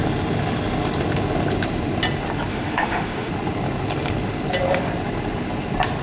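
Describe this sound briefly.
Cooking in a Le Creuset enamel steel pot: a metal utensil clinks and scrapes against the pot.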